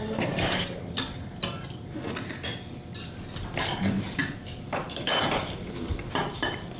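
Knife and fork cutting a cooked steak on a wooden cutting board: irregular scrapes and clinks of metal against wood.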